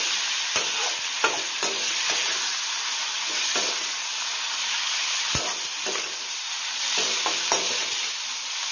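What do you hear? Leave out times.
Vegetable strips sizzling in hot oil in a metal wok, with a slotted metal spatula scraping and knocking against the pan at irregular moments as they are stirred.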